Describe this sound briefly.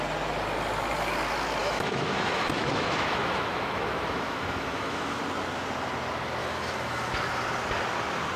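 Aerial fireworks bursting.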